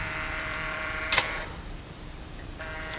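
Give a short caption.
Small electric motor of an H0-scale model diesel locomotive on a Roco chassis whining steadily as the train runs along the track, with wheel and track noise.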